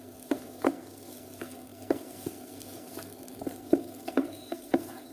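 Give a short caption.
Fried rice with dried fish and green chilies sizzling in a nonstick frying pan while a wooden spatula stirs and tosses it, with frequent light knocks and scrapes of the spatula against the pan.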